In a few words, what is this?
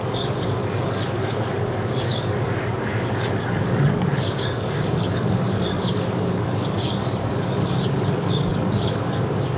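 chirping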